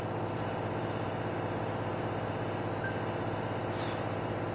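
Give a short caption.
A steady, even mechanical hum with a low drone, unchanging throughout.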